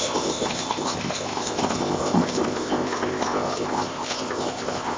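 Sea water lapping and splashing lightly: a steady, dense patter of small splashes.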